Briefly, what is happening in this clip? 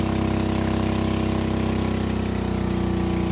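Small motorboat's engine running steadily, heard close up, with a broad hiss over it.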